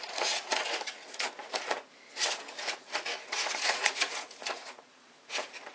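Stiff drafting vellum sheets rustling and crackling in irregular bursts as they are handled and slotted together, with a brief lull about three quarters of the way through.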